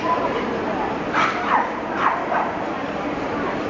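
A dog yipping: about four quick, high yips in the middle, each falling in pitch.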